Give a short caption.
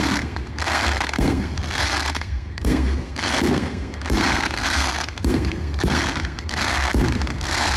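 Fireworks display.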